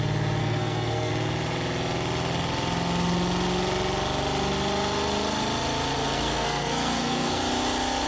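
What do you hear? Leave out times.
Mercedes-Benz C63 AMG (W204) 6.2-litre V8 running through a full iPE valvetronic titanium exhaust on an all-wheel dyno.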